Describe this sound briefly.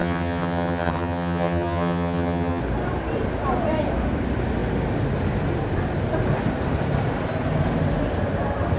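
Street traffic: cars and motorbikes passing at low speed.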